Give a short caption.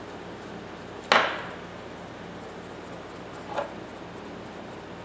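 A steel tap handle being rubbed with 0000 steel wool over steady background hiss.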